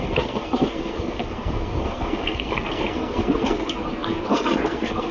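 Bicycle rattling over a rough dirt road: irregular clicks and clatter from the front wire basket and handlebar fittings over a steady low rumble of tyres and wind.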